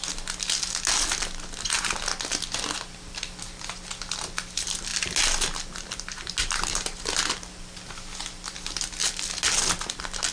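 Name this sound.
wrapper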